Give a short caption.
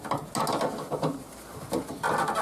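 Metal spanners clinking and a ratchet wrench clicking in short irregular runs as a bolt on a car's rear axle is worked loose.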